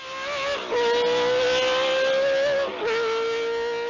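Racing car engine at high revs: one high, steady engine note that fades in, breaks off briefly twice as in quick upshifts, and starts to fade away near the end.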